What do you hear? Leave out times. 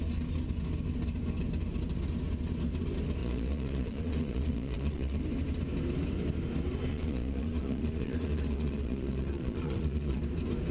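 Car engine idling with a low, steady rumble, heard close up from the car's hood.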